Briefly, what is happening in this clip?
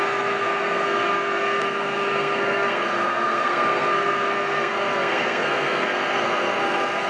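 Techno Isel three-axis CNC router running: a loud, steady mechanical whine with several held tones over a broad hiss.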